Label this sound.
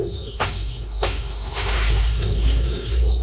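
pole knocking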